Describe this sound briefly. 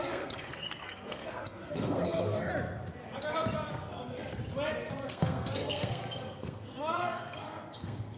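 Live basketball game sound: a basketball dribbling on a hardwood court, among shouts from players and spectators.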